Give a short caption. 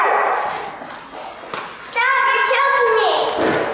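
A steady hum of noise.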